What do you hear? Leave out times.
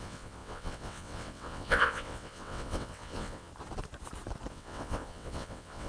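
A hiker's footsteps on a wet, muddy dirt trail: an uneven run of soft thuds and scuffs.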